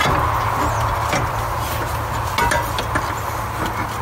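Fan clutch and fan blade assembly knocking lightly against parts in the engine bay as it is worked down and lined up on the water pump pulley: four short separate clicks and knocks, the loudest about two seconds in.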